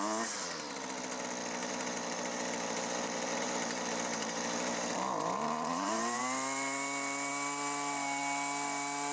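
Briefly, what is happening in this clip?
Husqvarna 128LD string trimmer's small two-stroke engine running while its carburetor mixture screws are adjusted.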